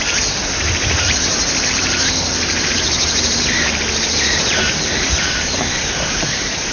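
Summer forest ambience: cicadas buzzing steadily in a fast, even pulse, with birds chirping short notes over it again and again.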